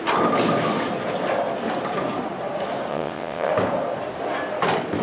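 Bowling alley din: balls rolling down the wooden lanes and pins crashing, a steady rumble broken by three sharp knocks.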